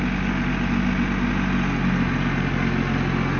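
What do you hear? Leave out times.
Diesel engine of an LS compact tractor running steadily under load while pulling a box blade through loose dirt.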